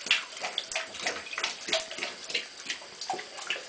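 Great Dane puppy lapping water in a bathtub, quick wet laps at about four a second over a thin trickle from the faucet.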